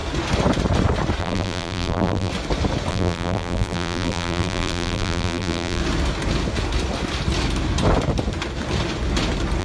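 Steady rushing hiss of water spraying from a fishing boat's hull and washing on the sea, over a low engine rumble, with a few knocks about a third of the way in and again near three quarters.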